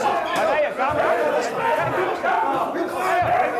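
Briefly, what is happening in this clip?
Several people shouting and talking over one another at once, loud and tangled, during a physical scuffle.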